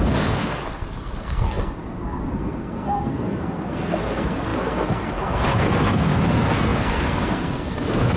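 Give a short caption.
Atlantic Ocean surf washing up over the sand at the water's edge and draining back.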